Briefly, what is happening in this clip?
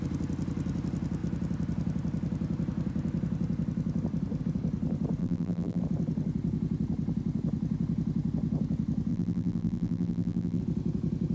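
Yamaha VMax V4 engine in a reverse trike idling steadily, with no revving.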